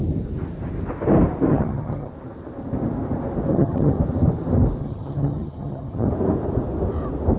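Thunder rumbling in irregular rolls and crackles, with the loudest swell about a second in.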